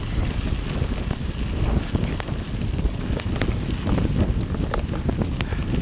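Wind buffeting the microphone over the rumble of mountain bike tyres on a rough grassy track, with scattered rattles and clicks from the bike as it rides over bumps.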